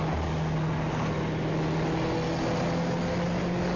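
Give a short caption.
In-cabin sound of a turbocharged Subaru BRZ's flat-four engine at highway speed, droning steadily over road and wind noise. Its pitch creeps slowly up and steps down a few times.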